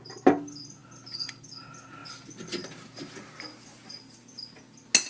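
Crickets chirping steadily, with scattered clicks and knocks of a small glass vial against a plastic container, the sharpest about half a second in. Near the end comes a loud, brief burst of handling noise.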